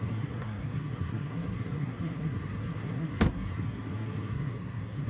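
Steady low hum of a running fan motor, with one sharp knock about three and a half seconds in.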